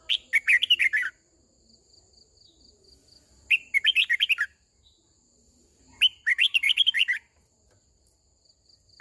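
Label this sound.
bulbul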